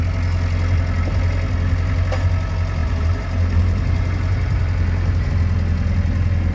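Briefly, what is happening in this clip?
Heavy-equipment diesel engine running steadily at an even speed.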